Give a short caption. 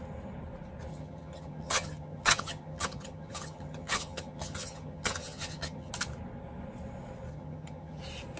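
A deck of cards being shuffled by hand.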